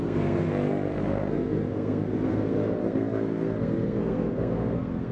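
A motor vehicle engine running steadily nearby, a loud even hum with many overtones.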